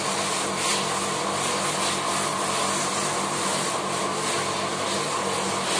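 Chalkboard duster rubbing across a chalkboard, steadily wiping off chalk writing in continuous strokes.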